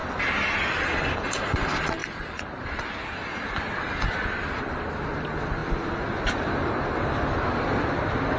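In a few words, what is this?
footsteps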